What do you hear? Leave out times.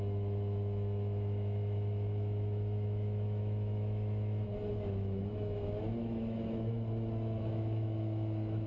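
Fiat 126p race car's air-cooled two-cylinder engine running hard at high revs, heard from inside the cabin.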